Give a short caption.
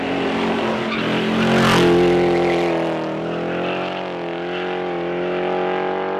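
BMW E36 cars drifting: the engine revs up and down hard while the rear tyres squeal and smoke through the corner.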